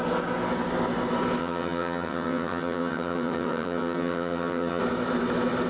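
Ankarsrum Assistent Original stand mixer running at its top speed, kneading a large bread dough with its roller. The motor gives a loud, steady hum.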